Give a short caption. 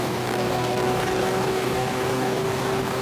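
Elan NP01 prototype race car's engine heard from the cockpit, held at a steady high note under a heavy rush of wind and road noise.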